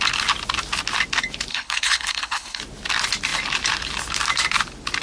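4x4x4 Rubik's Cube being turned by hand through a sequence of moves: rapid, irregular runs of small plastic clicks and clacks as its layers snap round, with a brief pause near the end.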